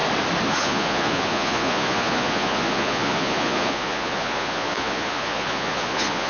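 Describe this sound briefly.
Machete blade knocking and cutting into a green bamboo pole.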